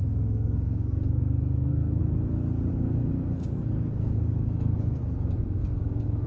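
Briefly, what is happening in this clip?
Toyota Tundra's twin-turbo 3.4-litre V6 accelerating, heard inside the cab with the truck's artificial V8 engine sound playing over it.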